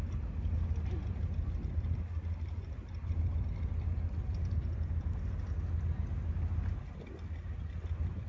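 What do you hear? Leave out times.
A boat's engine drones steadily under wind rushing over the microphone on deck.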